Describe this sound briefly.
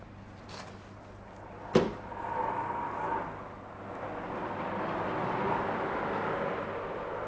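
Footsteps and light knocks around a car.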